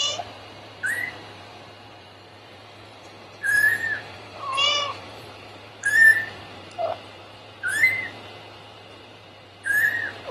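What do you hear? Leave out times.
Tiny kittens mewing.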